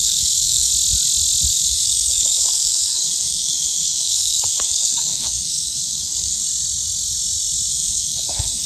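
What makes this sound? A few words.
insects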